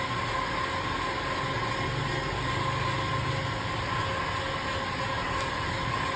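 Handheld electric heat gun running steadily, a hiss of blown air with a constant hum from its fan motor, as it heats tint film on a windshield to shrink it to the glass.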